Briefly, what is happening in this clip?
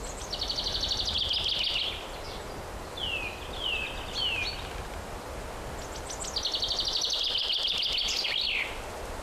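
Songbird singing over a steady hiss.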